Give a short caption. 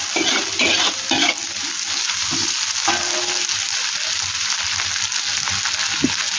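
Chili paste sizzling in hot oil in a wok while a metal spatula scrapes and stirs it, the scraping coming in runs with short metallic ringing.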